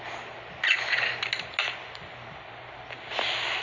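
Toy die-cast cars being handled and moved on a blanket: faint scraping and rustling with a few sharp clicks, in two patches about a second in and near the end, over a low steady hum.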